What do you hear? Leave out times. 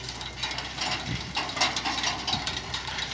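An engine running steadily under repeated irregular clanks and rattles as a bale elevator carries a hay bale up to a truck.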